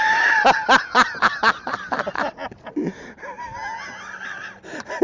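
A man's drawn-out excited shout running into a quick burst of laughter. Then quieter, indistinct voices.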